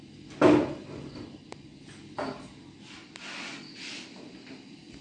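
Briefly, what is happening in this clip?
Scattered knocks and clunks, as of objects being handled and set down.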